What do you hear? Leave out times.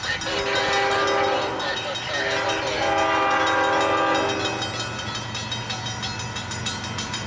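Union Pacific locomotive's horn sounding a series of blasts.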